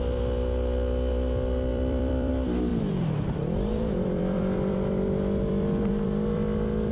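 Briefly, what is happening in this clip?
Yamaha R3's parallel-twin engine pulling through the gears.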